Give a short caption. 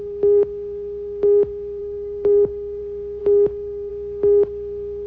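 Countdown beeps under a tape slate.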